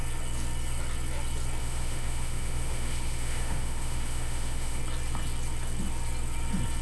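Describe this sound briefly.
A steady low hum with an even level throughout, with a few faint small sounds of a dog mouthing a rubber treat ball.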